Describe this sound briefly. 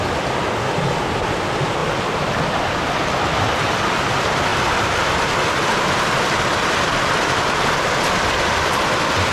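Fast river water rushing over rapids, a steady noise.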